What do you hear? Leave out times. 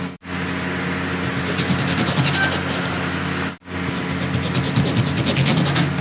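Serrated knife sawing through an orange on a wooden cutting board: quiet, scratchy rasping strokes, with a few sharp clicks.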